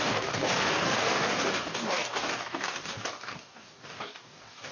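A paper sack of charcoal briquettes being handled: a loud, dense crackling rustle for about two and a half seconds, then scattered clicks and a single sharp knock about four and a half seconds in.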